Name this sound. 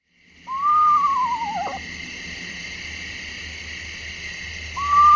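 owl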